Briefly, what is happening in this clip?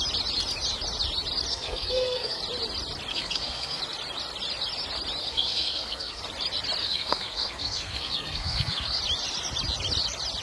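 Many small birds chirping and twittering together in a dense, continuous chorus.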